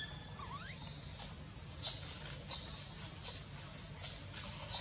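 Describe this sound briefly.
Infant long-tailed macaque crying: short arched squeals that come in quick runs.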